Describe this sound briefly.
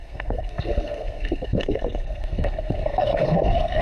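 Water gurgling and washing around an underwater action camera as it moves, with scattered sharp knocks.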